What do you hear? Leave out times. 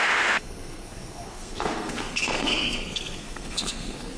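Tennis rally in an indoor arena: racket strikes and ball bounces on the hard court, irregularly spaced.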